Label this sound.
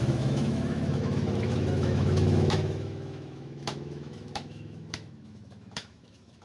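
vehicle engine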